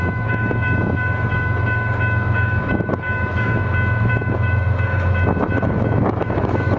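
Loaded tank cars of a freight train rolling past, wheels clicking over the rail joints, with a steady high-pitched ring from the wheels and a constant low drone from the GE Evolution Series diesel locomotive pushing as rear distributed power.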